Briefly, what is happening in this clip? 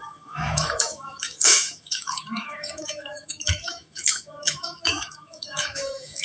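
Close-up eating sounds: chewing, and fingers mixing and squishing rice on steel plates, in small scattered crackles and soft thuds.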